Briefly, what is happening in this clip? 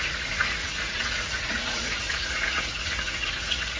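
Chicken thighs frying in a pan: a steady sizzle with fine crackling.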